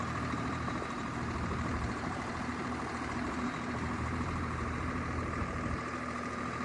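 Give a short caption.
Swaraj 742 XT tractor's three-cylinder diesel engine running steadily as the tractor drives along the road.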